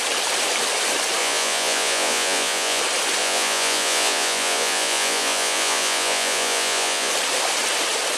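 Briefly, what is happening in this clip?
A steady, even rushing hiss like running water, with no distinct calls or knocks in it.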